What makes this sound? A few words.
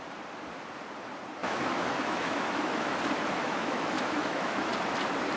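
ambient noise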